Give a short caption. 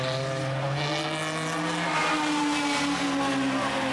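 MG Metro 6R4 rally car's V6 engine running at a held note as it drives past.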